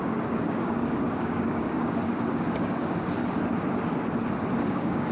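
Steady rushing background noise with a faint low hum, starting just after the recording begins.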